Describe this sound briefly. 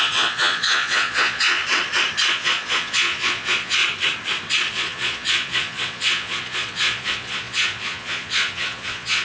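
ESU LokSound V5 sound decoder in a model DR class 18 steam locomotive playing steam-exhaust chuffing through its onboard speaker as the locomotive runs. The chuffs are hissy and come in a fast, even rhythm.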